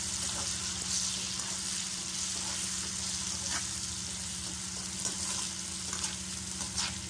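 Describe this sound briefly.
Sliced bitter gourd shallow-frying in oil in a kadai, sizzling steadily. A slotted metal spatula stirs it, scraping the pan with a few sharper clicks of metal on the pan.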